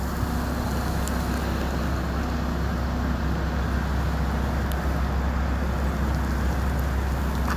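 Steady low rumble of city street traffic, with the drone of an engine running under it.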